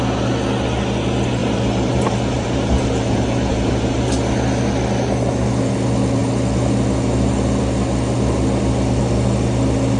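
Small TopFin aquarium filter running: a steady low hum with a hiss over it.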